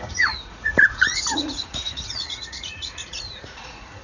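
Puppies giving short, high whines and yips, a few quick rising and falling cries in the first second or so. They are followed by a fast, high chirping trill lasting over a second, from a bird in the background.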